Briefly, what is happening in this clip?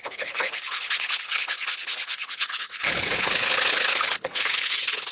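Steel knife blade being hand-sanded with sandpaper: rapid back-and-forth strokes make a dry, scratchy hiss. The sanding is taking the dark finish off the blade down to bright steel.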